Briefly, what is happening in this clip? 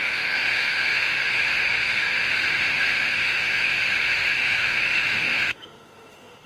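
A loud, steady insect buzz that cuts in and out abruptly: for the first moment.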